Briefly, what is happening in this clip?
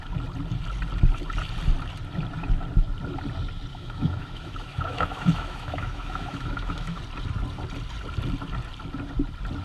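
Water rushing and slapping irregularly against the hull of a Hobie Tandem Island sailing kayak under way, with wind rumbling on the microphone.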